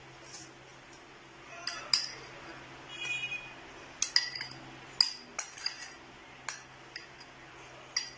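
Metal spoon clinking against a small glass bowl while scooping out sticky candied fruit pieces: a dozen or so sharp, scattered clinks that begin about one and a half seconds in.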